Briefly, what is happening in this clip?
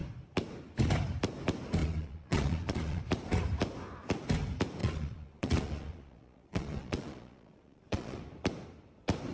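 Aerial fireworks firing in quick succession.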